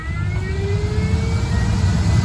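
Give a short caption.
Fantastic Fan roof vent fan being switched on: a few clicks and knocks.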